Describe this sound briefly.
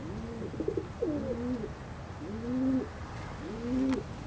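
Domestic pigeons cooing.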